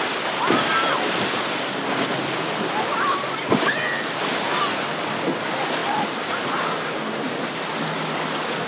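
Rough surf and breaking waves in an inlet with wind on the microphone, a boat's outboard motor faint beneath it. Two short sharp knocks stand out, about one second and about three and a half seconds in.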